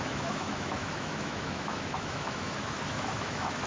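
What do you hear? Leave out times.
Heavy rain falling steadily in a thunderstorm.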